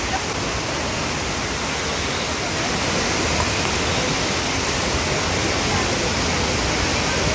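Steady rushing roar of a waterfall's falling water.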